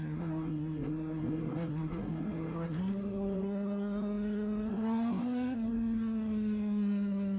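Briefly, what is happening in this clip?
A Legend race car's Yamaha four-cylinder motorcycle engine, heard from inside the car while racing. Its revs climb on the straights and drop each time the driver lifts for a turn, over and over.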